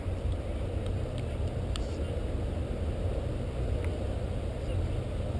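Steady low outdoor rumble with no clear pitch, heaviest in the deep bass, with a few faint distant knocks.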